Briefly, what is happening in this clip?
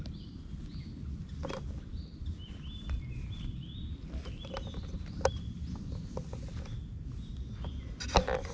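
Small birds chirping in the background over a steady low rumble.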